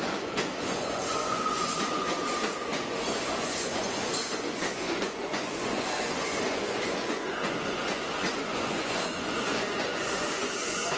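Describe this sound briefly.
New York City Subway train pulling into an underground station.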